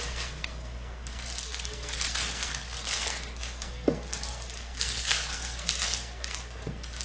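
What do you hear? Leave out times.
Foil trading-card packs crinkling and tearing as they are handled and opened.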